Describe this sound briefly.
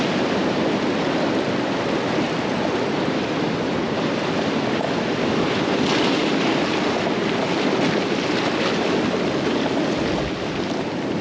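Surf breaking and washing against the granite blocks of a rock groin: a steady rush of churning water that swells and eases as the waves come in.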